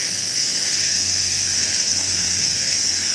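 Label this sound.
insects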